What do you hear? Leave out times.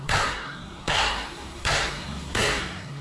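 A meat cleaver chopping through a raw bone-in leg of meat on a wooden stump chopping block.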